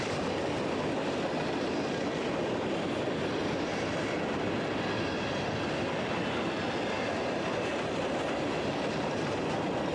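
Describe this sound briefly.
Cars of a mixed freight train (boxcars, covered hoppers and tank cars) rolling past, their steel wheels clicking over the rail joints in a continuous clickety-clack.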